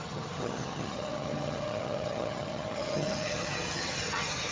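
Steady mechanical noise, with a thin steady whistle-like tone in the middle and a high hiss that grows louder about three seconds in.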